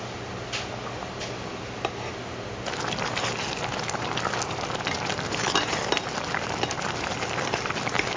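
Thick tteokbokki sauce simmering in a stainless steel pot, bubbling and popping while a silicone spatula stirs it, over a steady low hum. About two and a half seconds in, the bubbling grows louder and busier, with many small pops.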